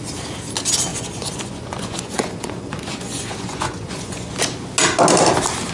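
Paper handling: soft rustling and small taps as a marbled endpaper is pressed into the fold of an old book, with a louder rustle and knock about five seconds in.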